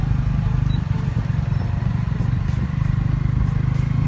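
Motor vehicle engine running steadily: a low, even hum over road rumble.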